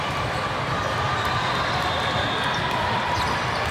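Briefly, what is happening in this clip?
Steady din of an indoor volleyball tournament in a large hall: many voices from players and spectators blending together, with balls bouncing and being struck on the courts.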